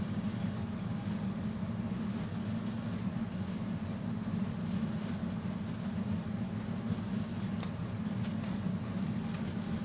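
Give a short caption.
A steady low hum throughout.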